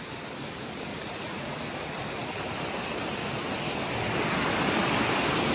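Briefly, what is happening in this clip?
Waterfall rushing over rocks.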